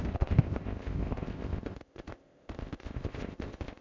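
Strong storm wind buffeting the microphone in gusts, with a short lull about halfway through.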